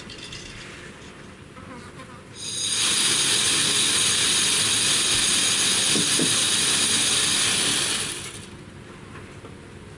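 A loud, steady, high-pitched insect buzz that starts about two and a half seconds in, holds for about six seconds, then fades out. A single sharp click comes right at the start.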